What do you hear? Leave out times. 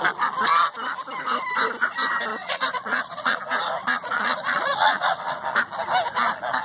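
A mixed flock of domestic geese, ducks and chickens calling all at once as they feed: continuous goose honking and duck quacking over chicken clucks, with no let-up.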